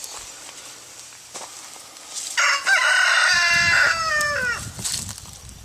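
A rooster crowing once, loudly, starting nearly two and a half seconds in and lasting about two seconds, with the call dropping in pitch at the end.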